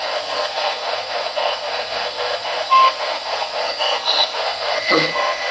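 Radio scanner used as a spirit box sweeping through stations: choppy static pulsing about five times a second, with a short louder blip about three seconds in and another a little after five seconds.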